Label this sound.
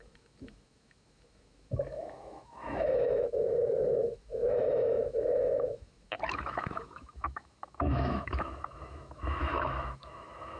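snorkel breathing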